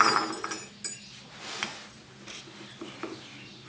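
Steel twist drill bits clinking together with a bright metallic ringing as they are set down on a wooden bench, loudest in the first second. After that come quieter scattered knocks and rubbing as a single bit is handled and fitted into a small wooden sharpening jig.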